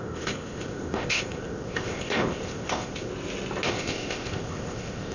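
Poblano and jalapeño chiles charring on a flat griddle over a stove burner: a faint steady hiss with about seven scattered sharp pops and small knocks.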